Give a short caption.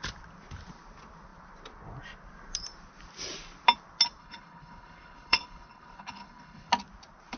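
Irregular small metallic clicks and clinks of hand tools and bolts being handled on a skid steer's track undercarriage.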